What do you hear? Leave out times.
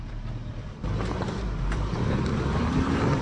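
Mitsubishi Pajero Sport's diesel engine working off-road, its revs rising and falling as it pulls.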